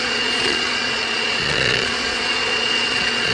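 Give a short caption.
Electric hand mixer running steadily at one speed, a constant motor whine, its beaters working flour into a sugar, oil and egg cake batter that thickens into a stiff dough.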